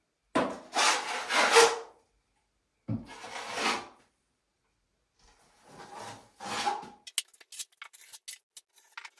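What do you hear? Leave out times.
Steel plastering trowel scraping multi-finish plaster across plasterboard in several long sweeping strokes.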